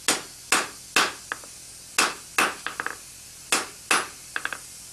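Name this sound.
blacksmith hammer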